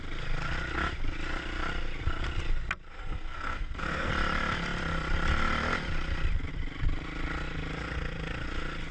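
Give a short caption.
Yamaha WR450F's single-cylinder four-stroke engine running as the bike is ridden along a dirt trail, the throttle rising and falling.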